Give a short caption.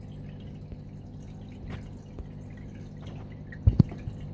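Aquarium water gently dripping and trickling over a steady low equipment hum, typical of a running tank filter.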